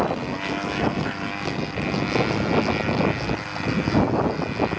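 Engine of a 35cc radio-controlled Taylorcraft model plane running at a steady pitch, its propeller buzzing as the plane flies overhead.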